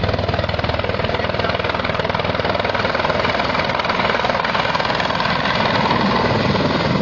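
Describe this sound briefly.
Helicopter flying overhead.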